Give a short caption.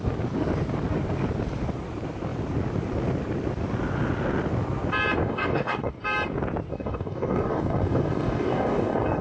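Wind buffeting the microphone over the steady running noise of cars at parade-lap pace.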